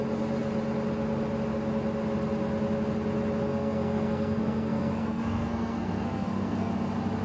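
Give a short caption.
Hydraulic excavator's diesel engine running steadily under digging load, with a steady hum from the hydraulics that shifts slightly as the boom and bucket work; a few faint knocks.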